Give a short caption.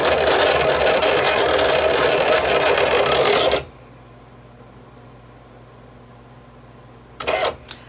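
Silhouette Cameo 4 cutting machine running a cut with its automatic blade. A quick run of sharp clicks comes first.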